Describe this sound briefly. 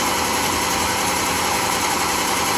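Homemade band sawmill running steadily, the band-saw blade and its drive making a constant mechanical noise with a faint whine.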